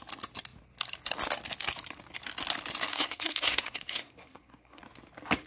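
Clear plastic shrink-wrap being torn and peeled off a cardboard trading-card hanger box, crinkling densely for about four and a half seconds. After that come scattered clicks and taps as the cardboard box is handled and opened, with one sharper tap near the end.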